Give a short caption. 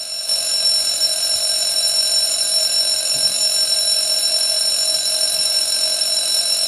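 Level crossing warning bell ringing steadily, warning of an approaching commuter train.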